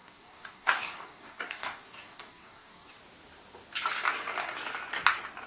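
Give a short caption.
A kitten pawing at a ball in a plastic ball-track cat toy: irregular bursts of clattering and rattling as the ball rolls and knocks around the track, with single sharp clicks between them.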